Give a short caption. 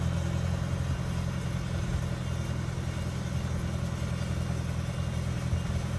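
A 1957 Farmall 350 tractor's four-cylinder engine running steadily at low throttle with a low, even note as the tractor is driven slowly.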